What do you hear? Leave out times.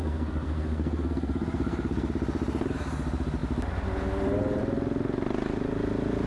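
KTM 690 Duke's single-cylinder engine running through an Akrapovič exhaust while riding in town traffic, its revs rising and falling several times.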